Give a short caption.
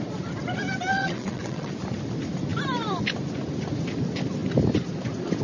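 Steady outdoor background noise of a beachfront walkway, with two short high cries.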